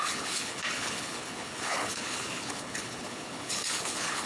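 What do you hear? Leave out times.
Copper tissue foil crinkling and rustling as fingers fold and crease it: irregular soft scrapes with sharper crackles.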